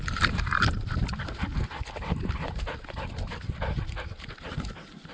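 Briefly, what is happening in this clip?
Kelpie sheepdog panting as it runs, heard from a camera strapped to its own body, with heavy wind and movement rumble and many small knocks and bumps.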